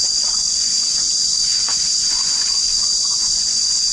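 Steady, high-pitched drone of an insect chorus, with a few faint ticks and rustles beneath it.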